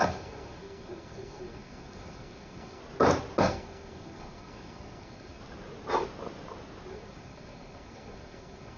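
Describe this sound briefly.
A hammer tapping a carriage bolt into a hole in a wooden board.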